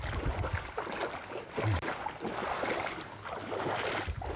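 Footsteps squelching through wet mud and shallow puddles, with a few irregular low thumps.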